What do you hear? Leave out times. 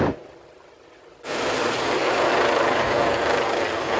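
Trauma helicopter flying overhead: the steady drone of its rotor and turbine engines.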